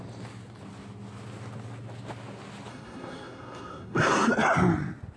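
A person coughs once, about three and a half seconds in, for about a second; it is the loudest sound. Before it there is only a faint, steady low hum.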